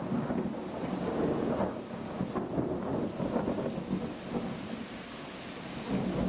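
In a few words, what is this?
thunderstorm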